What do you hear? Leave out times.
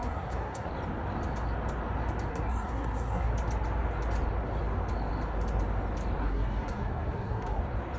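Hummingbirds giving many quick, high chip and tick notes around a feeder, with a few short squeaky chirps, over steady low background noise.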